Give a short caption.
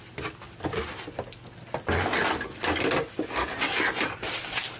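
Hands opening a cardboard box and handling the paper inside.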